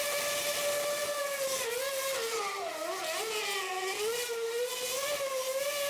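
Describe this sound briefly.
Red Bull RB8 Formula One car's V8 engine revving hard during donuts, its pitch rising and falling with the throttle over the noise of spinning rear tyres.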